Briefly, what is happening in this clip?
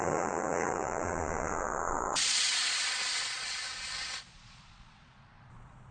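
Model rocket motor, an Estes C6-3 black-powder motor, firing at liftoff.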